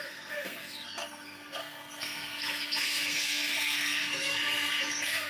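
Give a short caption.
Corded electric drill boring into the sheet-metal wall of an electrical panel.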